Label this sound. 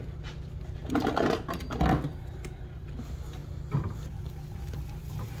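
sizzling butter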